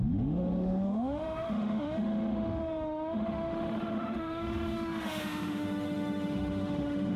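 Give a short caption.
Supercar engine at full throttle on a flat-out run and flyby.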